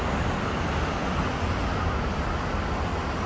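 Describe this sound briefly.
Steady outdoor vehicle noise: a continuous low rumble under an even hiss, with no rise or fall.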